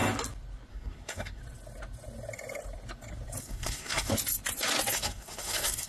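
Paper dollar bills and a plastic cash-binder pouch being handled: a short rustle near the start, a quiet stretch, then a run of crisp crinkles and small clicks over the last three seconds.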